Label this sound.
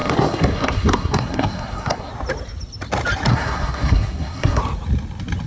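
footsteps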